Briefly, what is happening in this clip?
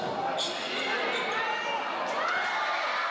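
Basketball game play in a large gym: a ball bouncing on the hardwood floor, sneakers squeaking, and players' and spectators' voices.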